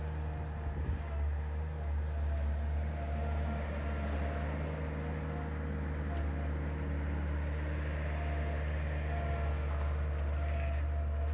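2003 Bobcat 753 skid steer loader's diesel engine running steadily: a deep, even drone.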